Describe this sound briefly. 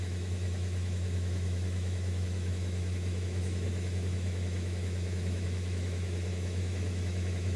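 Steady low hum, like a motor or electrical appliance running, unchanging throughout.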